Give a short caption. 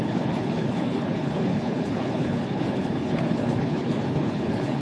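Steady cabin noise of an Embraer E190 taxiing, its GE CF34 turbofan engines running at taxi power, heard from inside the passenger cabin.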